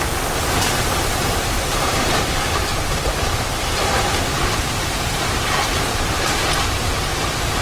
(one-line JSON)
{"title": "Cologne, Neusser Wall, Deutschland - Storm", "date": "2013-10-28 07:28:00", "description": "A heavy autumn storm named \"Christian\" shaking the trees in the backyard and tearing off the tarpaulins of a scaffolding.", "latitude": "50.96", "longitude": "6.96", "altitude": "55", "timezone": "Europe/Berlin"}